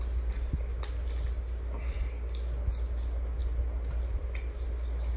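Rotisserie chicken being torn apart by hand and chewed: small wet squishes and scattered clicks, over a steady low hum.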